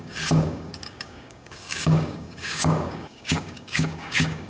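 Chinese cleaver slicing ginger on a wooden chopping block: a few spaced knocks of the blade on the wood, then quicker strokes about three a second near the end.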